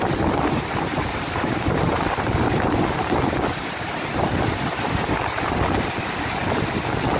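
Steady rush of Takakkaw Falls and the fast meltwater stream below it, with uneven gusts of wind buffeting the microphone.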